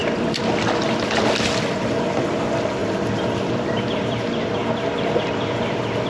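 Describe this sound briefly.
Steady hum of a bass boat's bow-mounted electric trolling motor, with a few light clicks.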